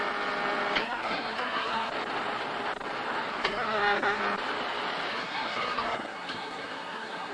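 Gear induction-hardening machine running: a steady rushing noise with a hum that switches on and off, and a sharp click every two to three seconds, three in all. It gets a little quieter near the end.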